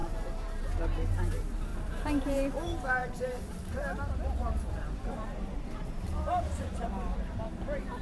The fruit and veg market, Reading, UK - Buying lemons
Market traders all over the UK have specific ways of vocally promoting their wares to passersby; here is the man selling lemons and cherries one Saturday, in Reading’s Street Market. Recorded with a pair of Naiant X-X omni-directional microphones.
England, UK